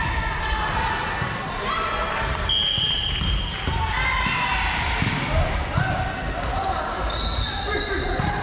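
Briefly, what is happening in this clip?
Women's voices calling and chatting, overlapping and echoing in a large sports hall, with occasional sharp thuds.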